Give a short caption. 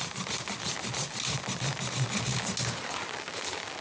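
Rain pattering steadily, over the crackle and snap of wet dead branches being broken off a fallen tree and dragged through twigs.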